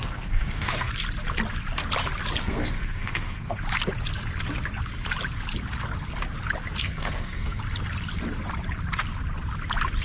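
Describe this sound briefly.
Canoe paddle strokes: the blade dipping and pulling through calm creek water, with irregular splashes and drips as the paddle is lifted and switched, and water washing past the hull of a solo marathon racing canoe. A steady high-pitched whine runs underneath.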